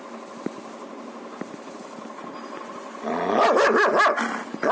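German Shepherd barking angrily in a sudden quick burst of several barks about three and a half seconds in, then one more bark near the end.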